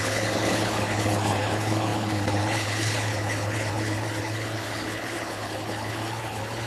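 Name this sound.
brush cutter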